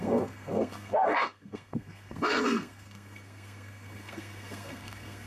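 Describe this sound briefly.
Four-week-old Anglo Wulfdog puppies barking and yipping as they play.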